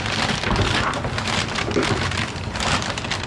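White packing paper crinkling and rustling as hands dig through it inside a plastic tote. A dense crackle of small clicks starts about a third of half a second in.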